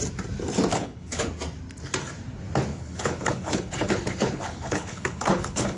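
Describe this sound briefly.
Irregular scraping and knocking of a hand tool roughening the surface of a washing machine's plastic drain fitting.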